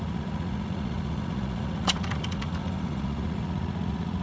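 A steady low mechanical hum, like an engine running at idle, with a sharp click about two seconds in followed by a quick run of fainter clicks.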